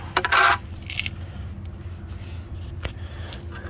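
A hard plastic side-skirt piece knocking with one short sharp clack, followed by a lighter tick about half a second later and a few faint clicks.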